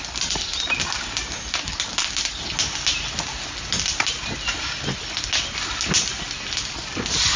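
Charcoal fire in a clay furnace blown by hand-pumped piston bellows: irregular sharp crackles and knocks over soft puffs of air, with a longer rushing whoosh of flame near the end.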